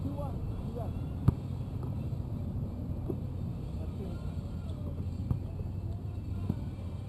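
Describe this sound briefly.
Basketball bouncing on an outdoor court.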